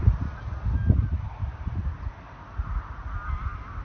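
Low buffeting rumbles on the microphone, strongest at the start and again about a second in, with faint wavering bird calls in the background, loudest late on.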